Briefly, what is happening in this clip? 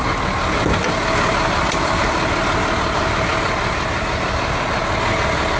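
Tow truck engine idling steadily.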